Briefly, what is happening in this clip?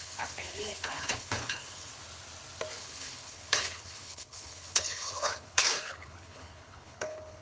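Red curry paste and coconut cream frying in a pan, stirred with a utensil that clacks and scrapes against the pan many times at an irregular pace, over a faint sizzle and a steady low hum.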